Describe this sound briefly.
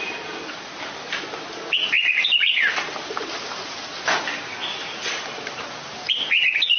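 Red-whiskered bulbul singing.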